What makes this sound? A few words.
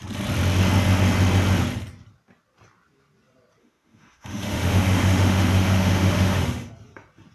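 sewing machine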